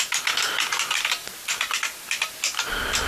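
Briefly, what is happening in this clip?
Typing on a computer keyboard: a quick, irregular run of keystroke clicks, entering code.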